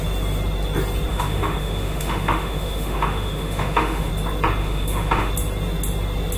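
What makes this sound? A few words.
stirring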